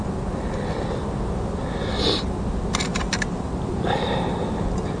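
A man sniffing twice, with a quick run of light metal clicks about three seconds in as a metal canteen cup is set onto tent stakes over a small fire. A low wind rumble runs underneath.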